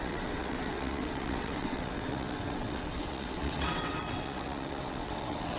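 Tram running along street track, heard from inside the driver's cab: a steady rumble of running gear and wheels on rail. A brief high metallic ringing comes in about three and a half seconds in.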